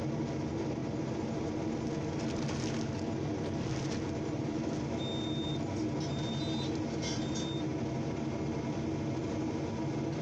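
Diesel engine of a Hyundai hydraulic excavator running steadily under load while the machine digs a trench, heard from the cab. A few short high-pitched tones sound briefly around the middle.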